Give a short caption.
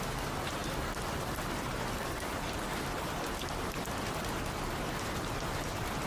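Steady rain, with many small, sharp drop ticks scattered through it.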